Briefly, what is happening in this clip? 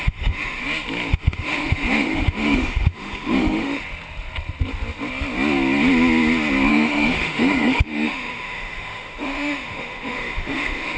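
Honda enduro motorcycle's single-cylinder engine, heard from the rider's helmet, revving hard and dropping back over and over as it is ridden flat out along a tight trail. Frequent knocks and rattles come from the bike jolting over rocky ground.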